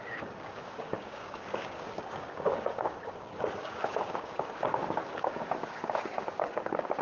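Fireworks going off: a few sharp bangs of bursting shells, about a second in and near the five-second mark, with dense crackling from about three seconds in.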